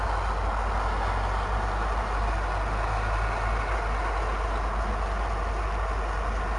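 Steady, even hiss with a low hum underneath from an outdoor street webcam's microphone, with no distinct events.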